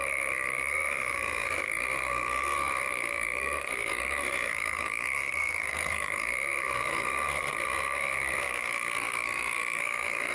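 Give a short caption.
Racing hydroplane's engine heard from onboard.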